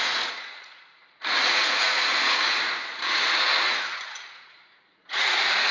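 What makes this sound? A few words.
power tool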